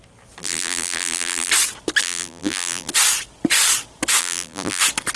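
A red abrasive scuff pad rubbed back and forth by hand over a plastic side-mirror housing, scuffing the surface to prepare it for paint. The rubbing starts about half a second in, in quick strokes about two a second.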